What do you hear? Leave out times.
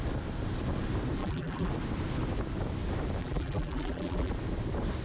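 Loud wind buffeting the microphone on a fast-moving boat, with rushing sea water underneath.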